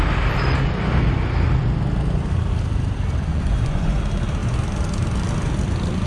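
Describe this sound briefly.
Boda-boda motorcycle taxi riding through road traffic, heard from on the bike: a steady low rumble of engine and road noise.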